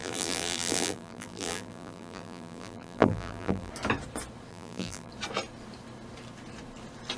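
Close-miked eating sounds: a breathy slurp lasting about a second near the start, then faint, scattered wet chewing clicks and mouth smacks.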